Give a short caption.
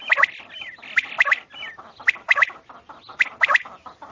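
Several caged quails calling in short, repeated calls.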